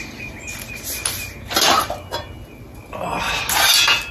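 Long wooden-handled yard tools being picked up and handled: a sharp knock about two seconds in, then a longer clatter about a second later, loudest near the end.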